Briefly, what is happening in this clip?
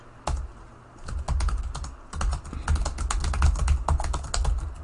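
Typing on a computer keyboard: an uneven run of key clicks in bursts, with short pauses between words.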